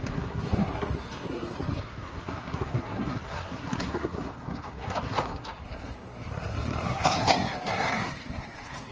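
A vehicle engine running, heard as a steady low rumble under rushing motion noise, which swells about seven to eight seconds in.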